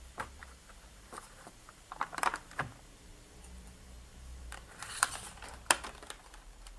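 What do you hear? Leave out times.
Scattered light clicks and taps of hands handling a small Bluetooth speaker on a table.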